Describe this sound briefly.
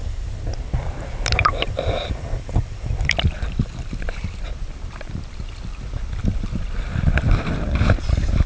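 Water sloshing and gurgling around the camera as a freediver swims up and breaks the surface.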